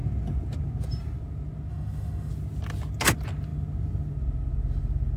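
2012 Chevy Silverado engine idling, heard from inside the cab, its revs coming down to a steady idle. A single sharp click comes about three seconds in.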